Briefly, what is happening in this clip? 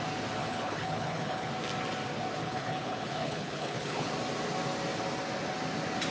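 Japanese railway level-crossing alarm ringing steadily over a constant rushing noise.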